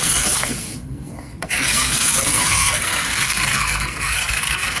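Small model tractor's drive running as it crawls over loose gravel, with the tyres grinding and stones clattering. It stops briefly about half a second in, then starts again with a sharp click and keeps running.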